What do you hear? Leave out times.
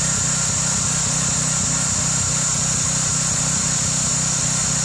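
A 3100 PSI pressure washer's small engine running steadily, with the hiss of its zero-tip water jet cutting a trench into wet soil.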